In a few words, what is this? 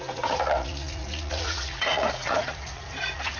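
dishes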